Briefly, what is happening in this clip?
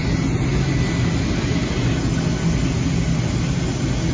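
Steady running-machinery noise from CNC router equipment: an even drone with a low hum and a hiss, unchanging throughout.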